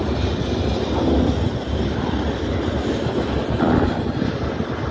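CSX freight train's black tank cars rolling steadily past on the rails: the continuous running noise of the wheels, with a few brief swells.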